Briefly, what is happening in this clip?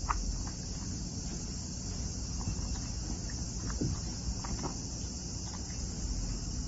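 Cat eating dry kibble from a ceramic bowl: scattered small crunches and clicks.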